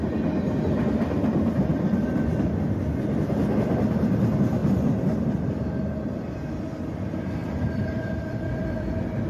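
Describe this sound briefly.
A long CN freight train's cars rolling past, their wheels making a continuous loud rumble and rattle on the rails, with thin, steady whining tones from the wheels above it.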